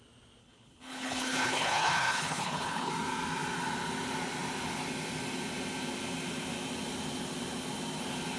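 Bee vacuum switched on about a second in and running steadily, used to suck up clustered honey bees during a live removal.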